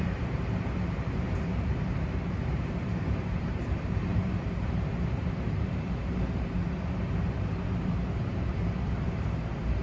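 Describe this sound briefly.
JR West 223 series 2500 electric train running at speed, heard from inside the leading car: a steady, heavy rumble of wheels on rail and underfloor running gear.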